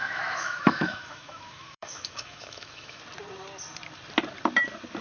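Liquid poured from a bottle into a clay mortar, then a wooden pestle knocking against the inside of the mortar in a few separate thuds, more of them near the end.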